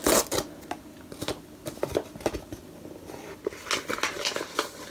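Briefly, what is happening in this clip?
Paper packaging being handled and opened by hand: irregular rustling, crinkling and tearing of paper, with a few sharper crackles.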